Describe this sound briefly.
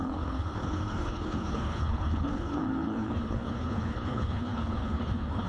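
Motocross bike's single-cylinder four-stroke engine (KTM 350 SX-F) heard from onboard, its pitch rising and falling again and again as the rider opens and closes the throttle round the track, over a steady rumble of wind on the microphone.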